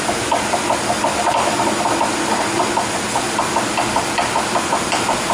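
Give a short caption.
Chevalier vertical milling machine's table being cranked by hand along its longitudinal leadscrew, the crank and screw making a fast, even clicking. The table travels smoothly with no tight spots.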